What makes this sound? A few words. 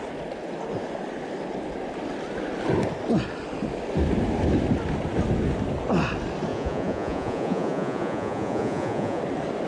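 rushing water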